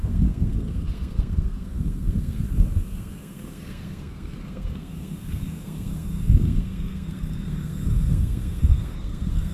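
Low, uneven rumble of wind buffeting the microphone on an open boat deck, rising and falling in gusts, with a stronger thump about six and a half seconds in.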